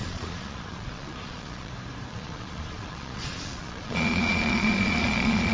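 Automatic curtain hemming machine with a sewing head, running with a steady mechanical whine. It cuts out right at the start, leaving a low hum, and starts up again loudly about three and a half seconds in, just after a short hiss.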